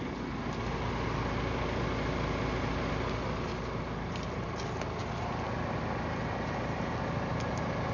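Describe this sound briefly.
The DAF CF440's Paccar 440 bhp Euro 6 diesel engine idling steadily, heard around the tractor unit's chassis.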